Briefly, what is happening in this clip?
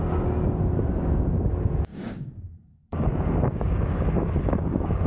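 Riding noise from a motor scooter in traffic: wind buffeting the microphone over the bike's engine and passing vehicles.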